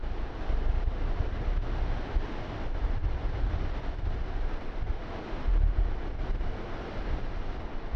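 Water rushing down a concrete dam spillway and over rocks, a loud steady rush, with wind buffeting the microphone.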